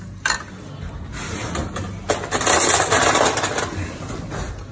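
Metal ladle and utensils clicking against a glass bowl and plate while serving pasta: a couple of sharp clicks at first, then a longer scraping rustle lasting over a second from about two seconds in.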